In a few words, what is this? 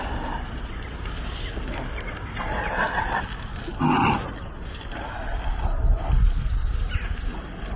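livestock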